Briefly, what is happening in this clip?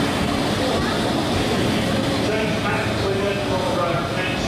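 Indistinct voices of people talking, over the steady hiss of a Great Western Railway Castle-class 4-6-0 steam locomotive standing at the platform.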